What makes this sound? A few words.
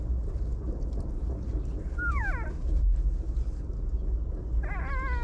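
puppy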